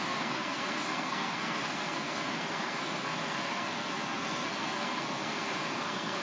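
Steady hum of a ventilation fan, with a faint steady whine on top.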